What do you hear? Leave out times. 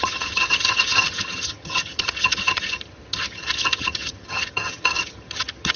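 Wooden pestle pounding and grinding chillies and garlic in a stone mortar: irregular knocks and gritty scrapes of wood on stone.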